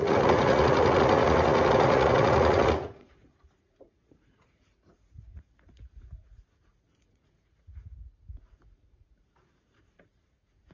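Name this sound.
overlocker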